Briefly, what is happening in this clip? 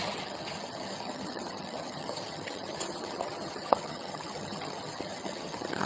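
Air rifle shot.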